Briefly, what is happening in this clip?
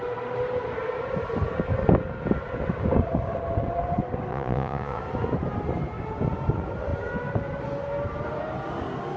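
Ferrari Formula 1 car's engine at full throttle passing, its high note dropping in pitch as it draws away and fades. It carries on as a distant whine from around the circuit, climbing in pitch and stepping back down at each gear change.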